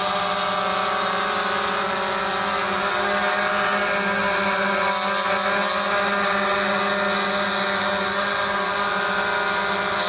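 Walkera QR X350 quadcopter's four electric motors and propellers whining steadily as it hovers close by. The hum swells briefly about four and a half seconds in and grows louder near the end as the drone climbs overhead.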